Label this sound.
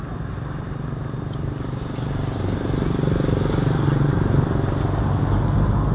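vehicle engine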